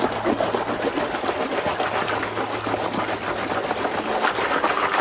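Gold pan full of creek gravel shaken under water: a rapid, continuous rattle of stones against the pan, with water sloshing and splashing.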